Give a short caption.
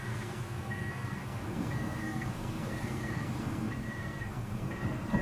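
Siemens Avenio tram standing at a stop, its equipment giving a steady low hum.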